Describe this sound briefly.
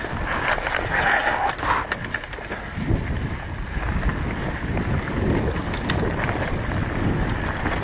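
Mountain bike ridden over a rocky dirt trail: tyres crunching on gravel and the bike rattling with frequent clicks over the bumps, under steady wind buffeting the microphone.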